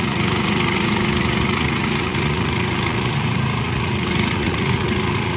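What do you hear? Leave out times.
2024 AGT QK18RXS-C mini excavator's 420cc gasoline engine running steadily while the boom, arm and swing are worked, its note shifting slightly up and down.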